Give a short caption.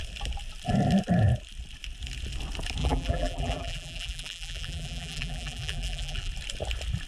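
Water rushing and gurgling around the camera in the sea, with irregular bubbling bursts.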